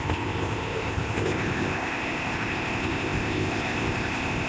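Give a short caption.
Diesel dump truck engines running steadily while the trucks manoeuvre, their pitch wandering up and down.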